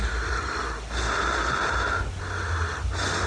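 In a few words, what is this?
breathing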